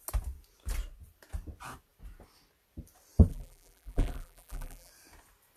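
Footsteps on a wooden floor: uneven dull thumps, about two a second, that stop near the end.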